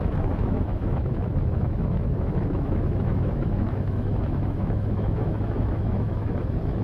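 Cruiser motorcycle engine running at a steady cruising speed with a low, even drone, mixed with wind noise on the microphone.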